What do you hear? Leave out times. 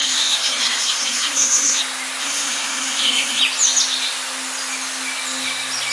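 Small songbirds chirping and twittering in quick high bursts, three spells of it, over a soft steady drone of held low tones.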